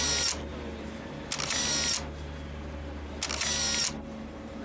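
Camera shutter and motorised film advance, firing and whirring about every two seconds, three times, over a steady low hum.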